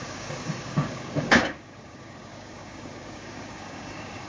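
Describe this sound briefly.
Small-block Chevy V8 in a 1951 Chevy 3100 pickup idling steadily.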